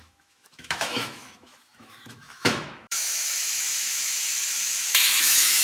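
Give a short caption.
An old tyre being worked off a steel car wheel rim: a string of uneven knocks, thumps and rubber scrapes.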